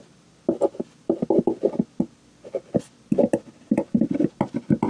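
Pen writing on paper: a quick run of short, irregular scratching strokes.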